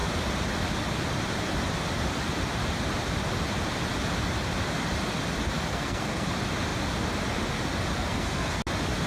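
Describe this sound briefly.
Large waterfall: a steady, even rush of heavy water pouring over a rim and crashing into a gorge.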